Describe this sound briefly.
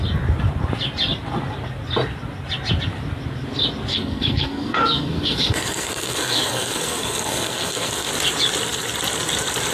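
Tripe frying in masala in an aluminium pot, stirred with a wooden spoon: a couple of sharp knocks of the spoon on the pot.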